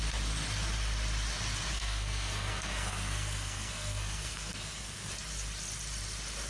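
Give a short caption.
Hot oil sizzling and crackling as French fries are lifted out of the pan with a wire skimmer, with scattered light clicks.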